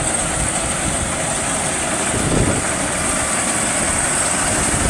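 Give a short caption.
Maxxi Bimo 102L rice combine harvester's diesel engine running steadily under load as the machine cuts and threshes rice, with a continuous mechanical clatter.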